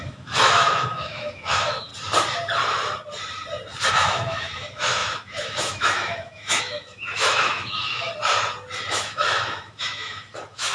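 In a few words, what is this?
breathing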